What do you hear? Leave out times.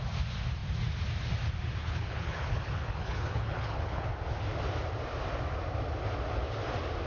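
Boeing 777-300ER's twin GE90 turbofans on landing rollout: a steady low rumble.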